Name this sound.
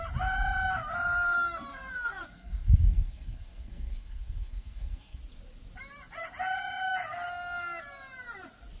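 rooster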